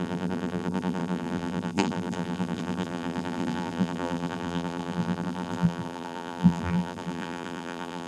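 Kawasaki Ninja 650's parallel-twin engine idling with a steady pulsing rumble that fades away about five and a half seconds in, followed by a few light knocks.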